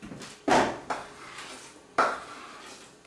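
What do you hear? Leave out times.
Chef's knife scraping diced tomato off a wooden cutting board into a metal stockpot.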